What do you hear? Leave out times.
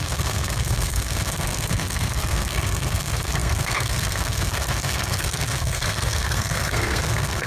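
Curry paste sizzling as it fries in a stainless steel pan, stirred with a metal spatula that scrapes and clicks against the pan.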